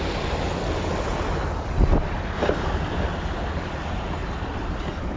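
Wind buffeting the microphone over the rumble of a mountain bike rolling along a rocky trail, with a thump about one and a half seconds in.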